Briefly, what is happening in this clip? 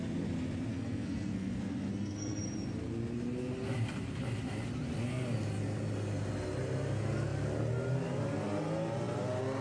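Several motorcycle engines idling. After a brief drop in level, a string of motorcycles accelerate away one after another, each engine rising in pitch through the gears.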